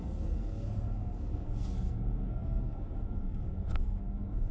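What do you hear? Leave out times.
Pickup truck driving slowly, heard from inside the cab: a steady low engine and road rumble.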